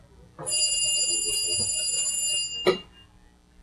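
Stage telephone ringing: one steady ring of about two seconds, followed by a single sharp click.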